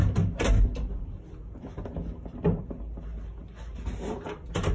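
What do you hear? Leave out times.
Scattered clicks and knocks of handling in a small room, ending with a pair of clicks from a door's lever handle and latch as the door is opened.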